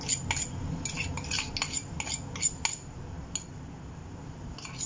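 Wire whisk clinking against the sides of a stainless steel mixing bowl while stirring batter, in quick irregular taps that thin out after about three seconds.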